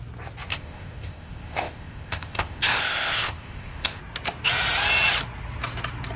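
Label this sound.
power tool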